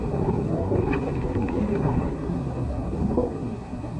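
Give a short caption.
Wind buffeting the microphone: an uneven, gusting low rumble with no steady pitch.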